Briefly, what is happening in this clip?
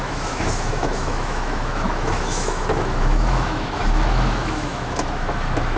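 Heavy goods lorry's diesel engine running at low speed, heard from inside the cab.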